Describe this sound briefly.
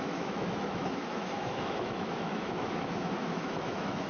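Seibu 6000 series electric commuter train passing over a level crossing at close range, its wheels clattering on the rail joints.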